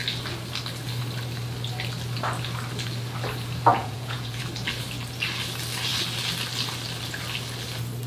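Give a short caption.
Cornstarch-coated tofu pieces frying in a nonstick pan: light sizzling and crackling.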